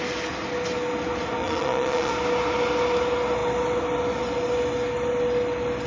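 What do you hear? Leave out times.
Vacuum street-cleaning truck running its suction fan and engine.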